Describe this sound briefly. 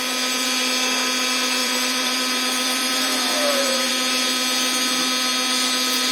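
A few light knocks and taps as the shadow box frame pieces are handled.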